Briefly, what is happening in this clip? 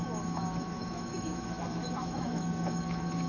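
Taiwan Railways EMU700 electric multiple unit standing at a station, heard from inside the car: a steady low electrical hum from its onboard equipment, with a few fainter steady higher tones over it.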